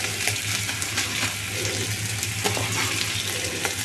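Boiled potatoes sizzling in hot oil in a metal kadai, with a metal spatula stirring and scraping the pan. The frying and stirring get louder near the end.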